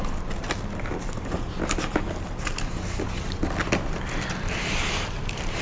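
A cardboard shipping box being opened by hand, its tape worked loose with a pen: scattered light taps, scrapes and crinkles of cardboard and tape, over a low steady hum.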